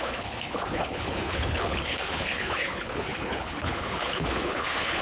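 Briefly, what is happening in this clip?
Kayak paddles dipping and splashing in seawater, with water trickling and dripping. A few sharp knocks stand out.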